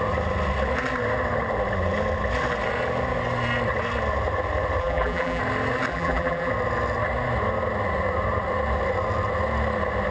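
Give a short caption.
Quadcopter's electric motors and propellers, heard from a camera mounted on the craft: a loud, steady buzz of several pitches.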